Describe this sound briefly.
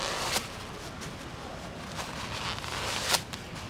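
Rustling and scuffing from a pair of red high-top sneakers being handled and set down on asphalt: two short swelling rustles, each ending in a sharp click, and a few light ticks over a steady outdoor hiss.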